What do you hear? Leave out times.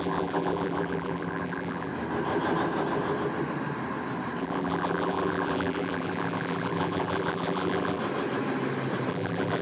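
Large mining haul truck's diesel engine running close by, a steady heavy hum.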